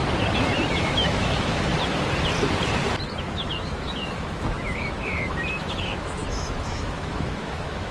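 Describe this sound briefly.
Woodland birds singing and calling over the steady rush of a rocky stream.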